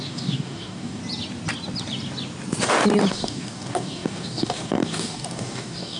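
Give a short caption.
Small birds chirping off and on over a faint steady low hum.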